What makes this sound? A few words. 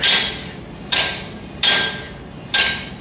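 weight plates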